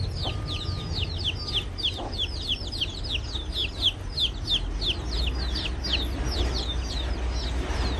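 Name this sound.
bird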